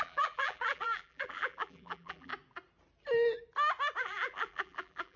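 Hearty human laughter in quick repeated bursts, breaking off briefly about three seconds in and then starting again.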